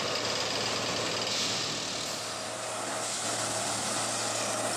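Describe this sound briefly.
Plasser 09-32 CSM continuous tamping machine at work.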